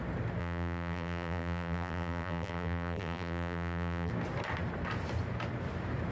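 Glossy magazine pages being turned and pressed flat: a run of crisp paper rustles and snaps in the middle, the loudest a little under four and a half seconds in, over a steady low hum.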